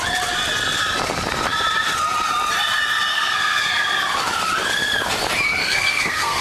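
Many riders screaming in long, overlapping cries over the steady rumble of a mine-train roller coaster running on its track.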